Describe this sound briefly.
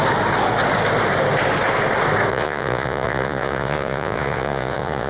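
Large indoor audience applauding steadily as it rises to its feet.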